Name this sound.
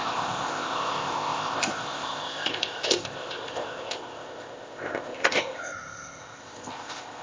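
lathe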